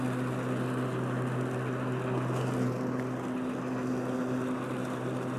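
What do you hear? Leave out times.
Powersmart 80-volt cordless self-propelled lawn mower running under cutting load, its electric motors and twin blades giving a steady hum with a low whine.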